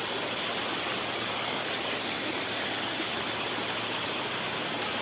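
Fast-flowing floodwater rushing across a submerged road, a loud, steady wash of water noise.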